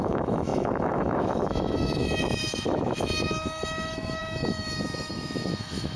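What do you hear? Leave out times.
Radio-controlled F-22 model airplane in flight, its motor giving a high, steady whine that rises and falls slightly in pitch as the plane manoeuvres.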